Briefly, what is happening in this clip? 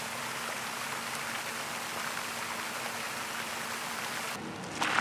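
Steady, even splashing hiss of a pond's spray fountain, cutting in and out abruptly.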